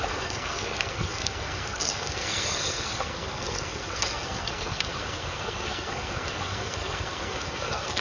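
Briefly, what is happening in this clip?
Steady low rumble of wind on the microphone.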